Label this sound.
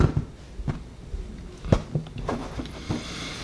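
knock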